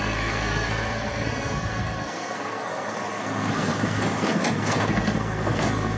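Yanmar ViO70 mini excavator's diesel engine running steadily while it digs. About three and a half to four and a half seconds in comes a cluster of sharp knocks and clanks as the bucket and arm work in the mud and broken brick.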